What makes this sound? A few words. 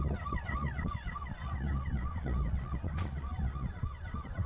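siren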